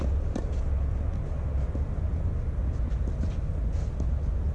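Steady low rumble, like wind on the microphone or distant traffic, over which a tennis ball knocks sharply off rackets and the clay court a few times, the clearest two just after the start.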